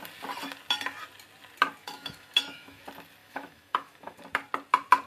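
Metal spoon scraping and clinking against a stainless steel pan, stirring ginger, garlic and green chillies frying in ghee, with a light sizzle underneath. The strokes are irregular, with a quick run of several sharper clinks near the end.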